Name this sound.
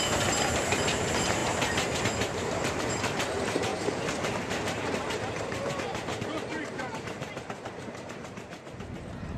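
steam train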